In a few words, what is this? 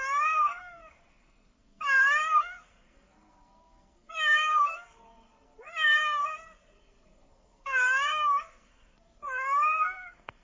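cat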